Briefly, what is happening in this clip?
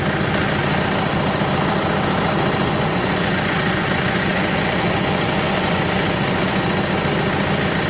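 Level crossing warning bell ringing continuously with rapid, even strokes, at a steady level throughout: the crossing is closed and a train is due.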